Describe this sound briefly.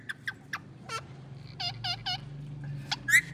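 Indian ringneck parakeet chattering in rapid short chirps.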